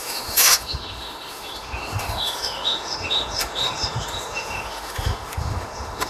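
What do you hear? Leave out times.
Small woodland birds singing in repeated high chirping phrases, with a few sharp metallic clicks.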